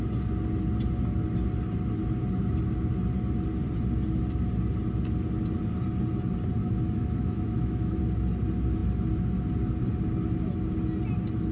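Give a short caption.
Steady low drone of an airliner cabin, with a constant hum of a few steady pitches over the rumble.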